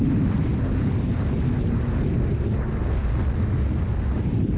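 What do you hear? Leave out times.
Motorcycle engine running under way at a fairly steady engine speed, with wind rushing over the microphone.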